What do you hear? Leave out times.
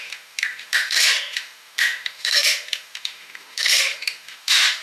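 Short squelching squirts from a squeeze bottle laying a bead of blue gel onto a lump of wet mud.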